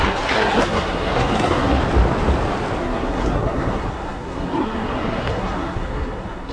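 Seawater sloshing and lapping around a camera held at the surface of a choppy sea, with splashes from swimming strokes in the first couple of seconds, then a steadier wash of small waves.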